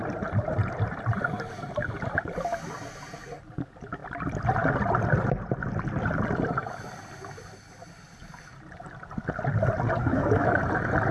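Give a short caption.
Scuba regulator breathing underwater.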